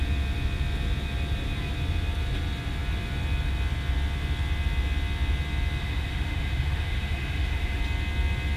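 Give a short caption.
Airbus A320 cabin noise in flight: a steady low rumble of the engines and airflow, with several faint steady whining tones above it.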